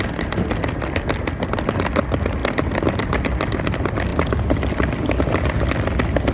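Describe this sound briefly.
Wheeled suitcases rolling over paving stones, their small wheels clattering in a rapid, irregular run of clicks, over the low hum of road traffic.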